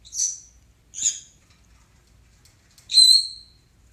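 A caged pet bird calling: two short, high chirps in the first second and a half, then a louder, clearer whistled call about three seconds in.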